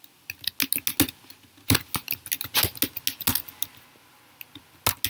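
Typing on a computer keyboard: uneven runs of key clicks, with a pause of just over a second before a last few keystrokes near the end.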